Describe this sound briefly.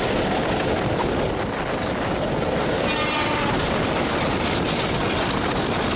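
Diesel-hauled train running on the line: a loud, steady mix of locomotive engine and wheels on the rails.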